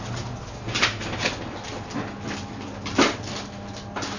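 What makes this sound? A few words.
installation work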